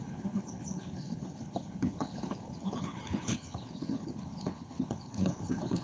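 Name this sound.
goat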